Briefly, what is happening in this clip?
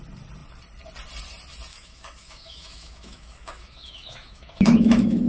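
A few faint chirps and small clicks over quiet surroundings.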